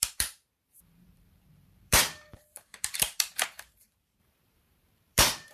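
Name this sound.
air rifle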